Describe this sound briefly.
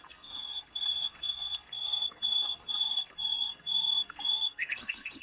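Common nightingale singing.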